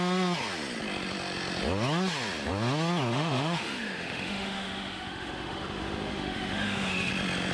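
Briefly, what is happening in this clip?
Gas chainsaw cutting the face cut into a small tree's trunk.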